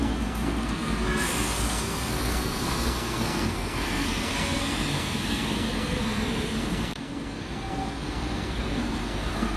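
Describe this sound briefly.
Double-decker bus engines running and pulling past amid street traffic, in several short clips with abrupt changes between them.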